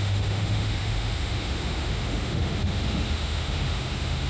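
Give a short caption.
Steady rushing of floodwater gushing up out of a flooded roadside drain, over a low rumble of road traffic and wind buffeting the microphone.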